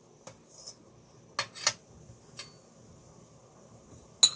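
Metal ladle clinking against a stainless-steel pot while stirring soup, then against a small ceramic bowl: about five sharp clinks, the loudest near the end.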